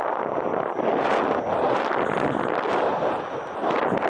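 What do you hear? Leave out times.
Wind rushing over the camera's microphone as a paraglider flies.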